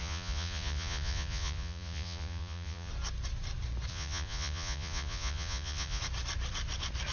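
Small ice-fishing reel ticking rapidly as line is run through the ice hole, the clicks coming faster and denser about halfway through, over a low rumble of wind on the microphone.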